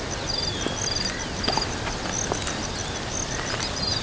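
Wild outdoor ambience: a steady, rhythmic high chirping of insects, with a few short whistling bird calls over it.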